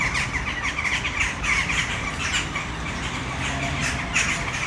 Malinovského nám., Brno-střed-Brno-město, Česko - Western jackdaws at sunset
A tree full of jackdaws in the city center of Brno.